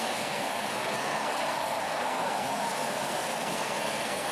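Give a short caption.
Freight train of open gondola wagons rolling past at close range, wheels running on the rails.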